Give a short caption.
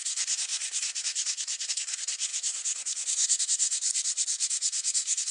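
The glass playing surface of a turkey pot call being scratched rough with rapid, even back-and-forth strokes, conditioning it so a striker will grip and make it call.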